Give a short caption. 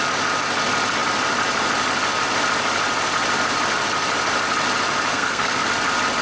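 BMW M52B20 2.0-litre inline-six idling with its belts and cooling fan running. Under the idle are the Vanos rattle and a diesel-like knocking that the owner cannot explain and places near the exhaust side of the engine.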